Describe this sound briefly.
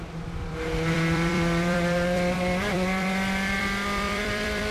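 Spec Racer Ford Gen3's Ford 1.6-litre four-cylinder engine at racing speed, its revs climbing slowly and steadily for long stretches.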